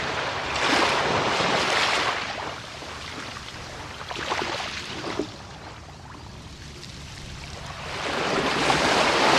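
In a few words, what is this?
ocean waves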